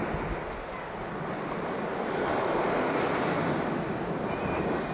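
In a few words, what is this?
ocean waves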